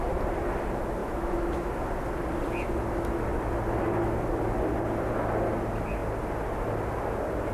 Glorieta, NM, so called USA - GLORIETA summer evening 3